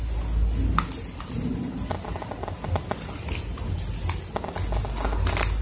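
Flat plastic basket-weaving wire handled and pulled through a woven knot: faint scattered clicks and rustles of the plastic strips rubbing and snapping against each other, over low handling rumble.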